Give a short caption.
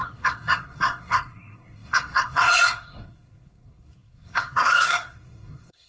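Domestic hens cackling.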